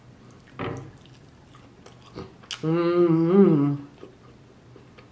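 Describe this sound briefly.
Steak knife and fork clinking and scraping on a plate while a steak is cut, with a few sharp clicks.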